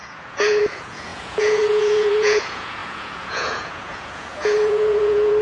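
Telephone call tone: one steady pitch sounding in pulses, first a short one, then two of about a second each, three seconds apart. Between them is a hissy background with brief noisy bursts.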